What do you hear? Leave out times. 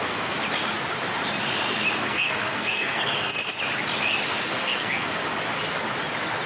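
Red-winged blackbirds singing.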